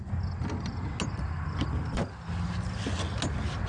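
A few separate sharp knocks and clicks from handling the trailer's metal-trimmed storage chest, its lid and draw latches clacking. The loudest knock comes at the very start, and two clicks close together come near the end.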